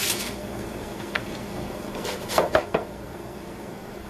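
Aluminium foil crinkling as it is set aside, fading out within the first half second, then a few short scrapes and taps of a spatula on an electric griddle's nonstick plate about two to three seconds in, under a faint steady hum.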